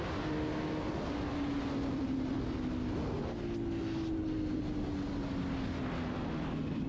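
Yamaha R1 998 cc inline-four engine in a Raptor quad, heard from the rider's seat as it runs on the road. The engine note falls in small steps at first, rises sharply about three and a half seconds in, then sinks slowly as the revs drop, with wind rushing over the microphone.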